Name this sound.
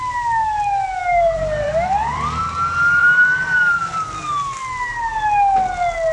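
siren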